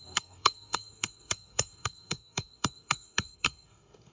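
A hammer driving a metal tent peg into hard ground: a quick, even run of about fourteen sharp strikes, three or four a second, each with a bright metallic ring. The strikes stop about three and a half seconds in.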